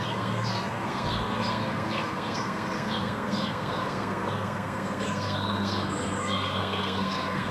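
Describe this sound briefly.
Urban garden ambience: a steady hum of distant traffic.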